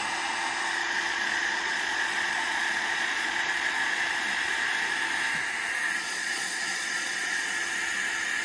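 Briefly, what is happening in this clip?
Handheld dryer blowing steadily over wet watercolor paint to dry it.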